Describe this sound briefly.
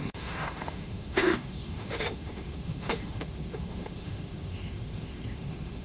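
Insects chirring steadily, with a few sharp knocks and clinks of a camping kettle being handled on a gas canister stove.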